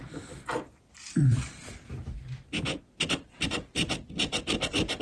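A coin scratching the coating off a paper lottery scratch-off ticket. After a few faint handling sounds, rapid back-and-forth strokes of about five a second start about halfway through.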